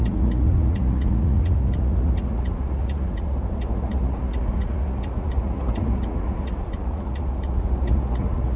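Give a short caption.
Road traffic heard from inside a car stopped at a junction: a steady low engine rumble.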